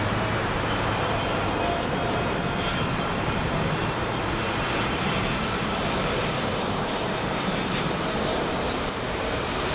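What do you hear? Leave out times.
Boeing 777-300ER's GE90-115B jet engines: a loud, steady roar as the airliner lands and rolls out, with an engine whine that glides slowly down in pitch.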